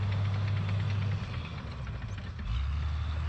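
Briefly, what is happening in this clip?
Diesel engine of a tracked earthmover running steadily.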